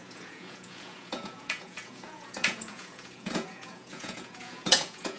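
Kitchen utensils knocking and clinking against a mixing bowl: a handful of irregular sharp knocks, the loudest about four and a half seconds in.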